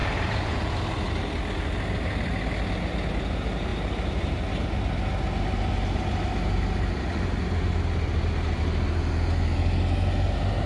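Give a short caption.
Heavy diesel lorry engine running steadily.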